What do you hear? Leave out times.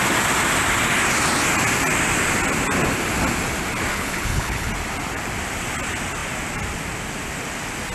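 Atlantic Ocean waves breaking and foaming over black volcanic rocks.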